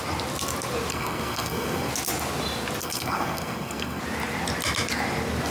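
Cooked shellfish shell being cracked and peeled by hand: a scatter of short, sharp cracks and clicks, the loudest pair near the end.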